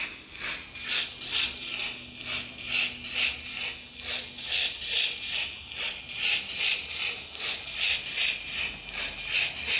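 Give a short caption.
HO scale model of a South Australian Railways F class steam tank locomotive running.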